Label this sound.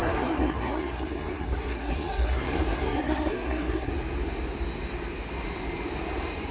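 jet airliner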